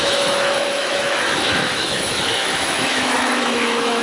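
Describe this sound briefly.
Jet engines of a taxiing Shenzhen Airlines airliner running at low taxi power: a steady rushing noise with a thin high whine on top.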